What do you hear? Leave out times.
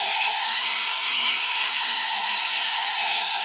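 Power grinder with a cutoff wheel cutting sheet steel, a steady whine whose pitch sags and wavers as the wheel is pressed into the cut, with brief dips a few times.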